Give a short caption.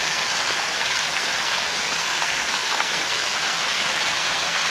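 Steady rush of a jungle stream and waterfall flowing over rock.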